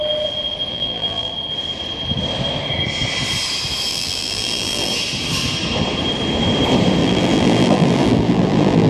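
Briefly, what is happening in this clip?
Nankai 8000-series airport express train passing through a station without stopping.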